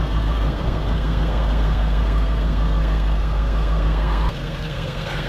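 Steady low rumble of a vehicle being driven in traffic, heard from inside the cab. About four seconds in it cuts abruptly to a quieter running engine.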